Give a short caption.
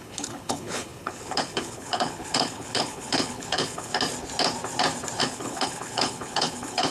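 Blade held in a rolling sharpening jig being honed on a DMT diamond sharpening plate.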